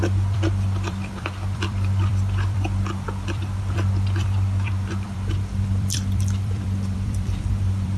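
Close-up chewing and mouth sounds of a person eating rice with her hands, many small irregular wet clicks, over a steady low hum.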